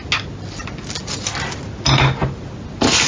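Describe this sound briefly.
Aluminium kitchen foil crinkling as it is handled and crumpled.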